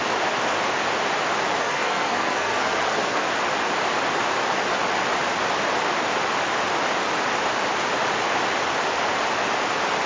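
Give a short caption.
River rapids: water rushing steadily over and between boulders, a continuous even noise.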